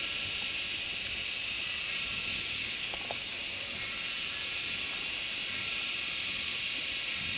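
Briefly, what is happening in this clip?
Wild boar and piglets foraging in grass, with a few short low grunts and scattered clicks, under a steady high-pitched hiss.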